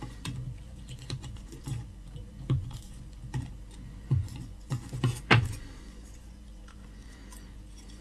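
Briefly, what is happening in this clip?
Large side cutters snipping the excess component leads off the underside of a freshly soldered circuit board: a string of short, sharp clicks at irregular intervals.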